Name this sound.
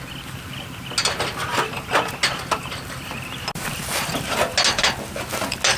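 dishes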